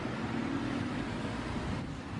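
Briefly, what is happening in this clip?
Garbage truck driving past over steady road traffic.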